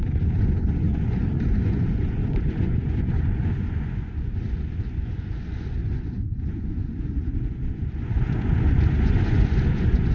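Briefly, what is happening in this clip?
Strong storm wind buffeting the microphone: a loud, steady low rumble of blowing wind.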